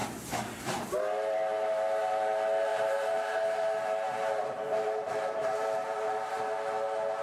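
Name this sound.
steam locomotive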